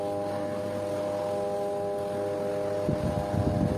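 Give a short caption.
A steady hum made of several held tones.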